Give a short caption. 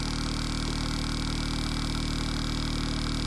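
Opove Apex percussion massage gun running at full speed on its third setting: its brushless motor and beating head make a steady, even hum, very quiet for such a gun.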